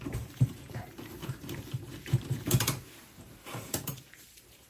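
Screwdriver working a small screw out of a desktop PC's steel chassis: scattered light clicks and taps, with a couple of sharper clicks a little under three seconds in and at about four seconds.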